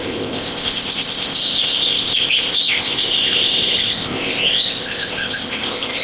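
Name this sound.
birds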